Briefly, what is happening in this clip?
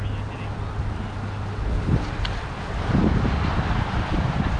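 A low motor drone runs throughout.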